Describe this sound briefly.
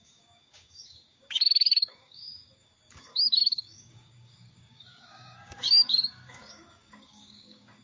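Female canary calling.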